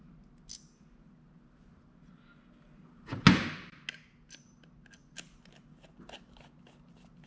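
Small carburetor parts being handled and set down during reassembly: a single click near the start, a sharp clatter about three seconds in, then a run of light clicks and taps.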